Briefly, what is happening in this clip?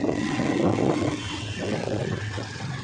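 Motorcycle engine running steadily as the bike rides along, its note shifting a little, with wind buffeting the microphone.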